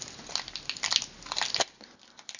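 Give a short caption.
Clear protective plastic film crinkling and crackling as it is peeled off a watch's steel bracelet.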